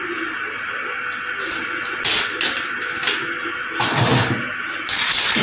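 Plastic chilli sauce squeeze bottle being shaken and squeezed: a sharp clack about one and a half seconds in, another a couple of seconds later, then a quick run of clicks and sputters near the end.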